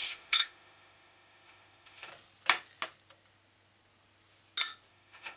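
A spoon knocking and clinking against a stainless steel cooking pot as it stirs shredded cabbage in coconut milk: about five short, separate knocks spread out, the loudest near the end, over a faint steady hum.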